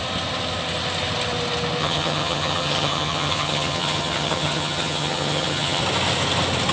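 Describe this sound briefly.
Yanmar YH850 rice combine harvester running steadily while harvesting: diesel engine and threshing machinery together, with several steady hum tones.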